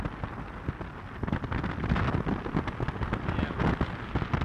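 Wind buffeting the phone's microphone in the open bed of a moving pickup truck: a dense, irregular crackle of gusts over a steady low rumble of road and engine.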